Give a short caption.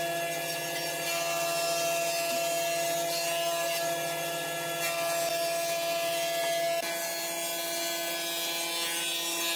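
Steady hum of a running electric machine motor, several fixed tones sounding together.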